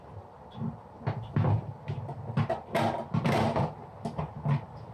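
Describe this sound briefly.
Long metal spoon clinking and scraping irregularly against the sides of a metal pressure cooker pot while raw mutton, onions, tomatoes and spices are stirred together.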